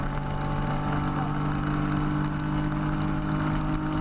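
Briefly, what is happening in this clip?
BMW E36 328i straight-six engine heard from inside the cabin, pulling hard under full throttle.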